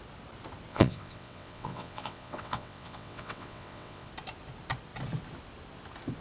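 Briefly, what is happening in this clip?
Scattered small plastic clicks and taps as a camcorder is handled and its flip-out LCD screen swung open.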